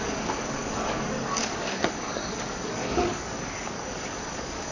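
Steady, high-pitched insect drone, with a couple of faint clicks about two seconds in.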